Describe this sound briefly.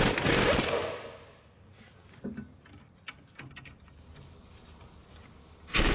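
Snap-on air impact wrench hammering on a dozer's track roller bolts, trying to break loose rusted, stubborn bolts. It fires in three goes.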